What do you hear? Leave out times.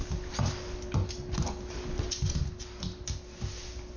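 A dog dragging a small dog's pet bed across the floor.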